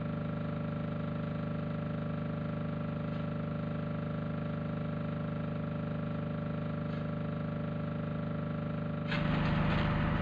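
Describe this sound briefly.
Diesel engine of site machinery running steadily with a low drone.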